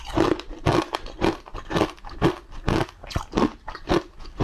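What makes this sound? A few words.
chewing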